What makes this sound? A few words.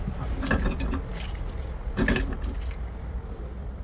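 hand tool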